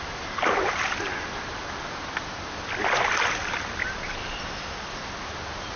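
Water splashing in two short bursts, about half a second in and again about two and a half seconds in: a hooked pike thrashing at the surface as it is brought to the landing net.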